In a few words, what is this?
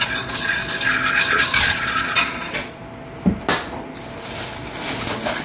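spoon in bowl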